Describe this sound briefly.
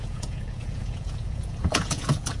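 Water splashing and sloshing in short irregular bursts as caught largemouth bass thrash while a hand reaches in among them to grab one, over a steady low rumble.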